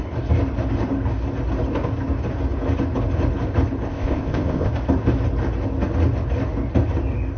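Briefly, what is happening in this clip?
Front-loading washing machine mid-wash: the drum turns and tumbles the wet laundry, with soapy water sloshing against the door glass over a low motor rumble.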